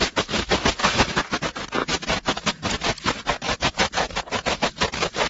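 A person running on a woodland trail: a quick, even rhythm of footfalls.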